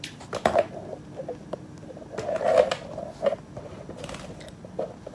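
Scattered clicks, short muffled knocks and rustling from the camera being handled and moved about.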